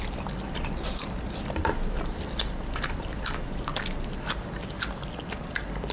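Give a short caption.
Close-miked chewing and biting of grilled mochi: soft chewing of the chewy rice cake, broken by many short, crisp crackles from its toasted, burnt crust.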